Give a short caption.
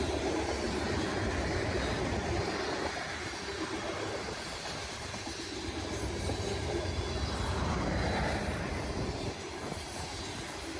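Covered hopper cars of a freight grain train rolling past at track speed.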